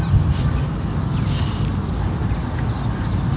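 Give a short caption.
A French bulldog walking on a concrete sidewalk, its nails making faint scattered clicks over a steady low rumble.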